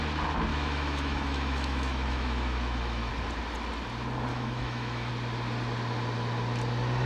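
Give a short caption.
Toyota Altezza's 1G-FE two-litre straight-six through an Apexi exhaust, heard from the rear bumper.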